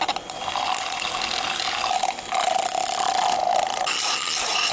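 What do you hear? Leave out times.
Electric milk frother whirring as it froths a matcha, chai and oat-milk mix, with a steady mid-pitched hum that cuts out briefly several times.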